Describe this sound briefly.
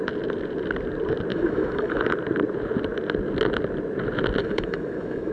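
River current heard underwater through a submerged camera: a steady rushing hum.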